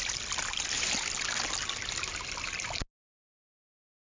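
Creek water trickling and running steadily, cut off suddenly about three seconds in.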